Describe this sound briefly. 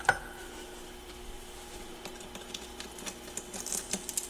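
Crisp small crunches and clicks of freshly eaten humidifier-made freezer frost being chewed.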